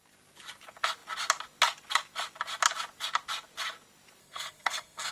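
Metal flash hider on a WE SCAR L gas blowback airsoft rifle being twisted by hand on the barrel's threads, giving an irregular run of short metallic clicks and scrapes.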